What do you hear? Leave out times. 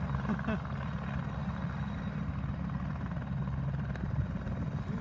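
Airbus Helicopters AS 355 Écureuil 2 twin-turbine helicopter flying low, a steady drone of main rotor and turbines.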